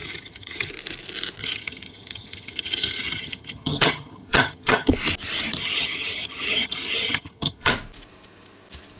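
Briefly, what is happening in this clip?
Kitchen preparation sounds.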